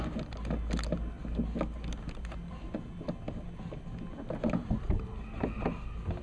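Handling clicks and knocks of a plastic cigarette-lighter socket being pressed by hand into its hole in a boat's thin plastic glove box. A sharp click comes just after the start and a cluster of knocks about four and a half seconds in.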